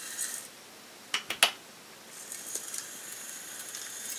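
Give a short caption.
Model diesel shunter locomotive running on its track: a faint, steady small-motor whine with wheel rattle.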